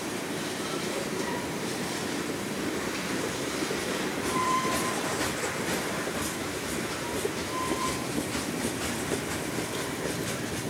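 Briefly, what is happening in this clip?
Freight train of tank cars rolling past at steady speed: a continuous rumble of steel wheels on rail.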